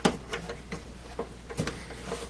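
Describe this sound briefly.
Scattered light metallic clicks, taps and rubbing as a Phillips screw is worked out of the tuning-coil bracket inside a Zenith Transoceanic radio's chassis.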